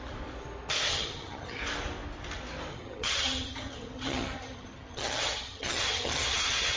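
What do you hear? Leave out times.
Loaded barbell with bumper plates clanking and thudding: a handful of sharp impacts at irregular intervals.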